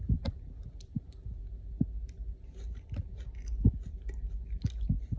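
A man chewing a spoonful of vegetarian chili, with soft low thumps and a few light clicks scattered through it, over a low steady hum.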